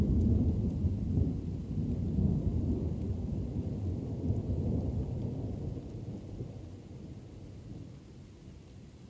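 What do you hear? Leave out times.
Thunder rumbling long and low over steady rain.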